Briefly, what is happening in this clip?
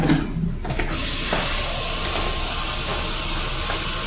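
Water tap running as clean water is drawn into a container.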